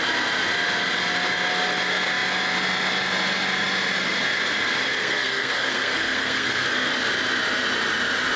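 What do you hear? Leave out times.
Volkswagen Golf 6 1.4 TSI's turbocharged four-cylinder engine working under load on a roller dynamometer during a power-measurement run. Its pitch climbs slowly and steadily as the revs rise.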